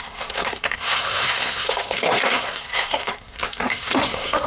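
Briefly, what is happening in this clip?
Stainless-steel knives of a McCook kitchen knife set clinking against each other and their block in sharp, ringing clicks.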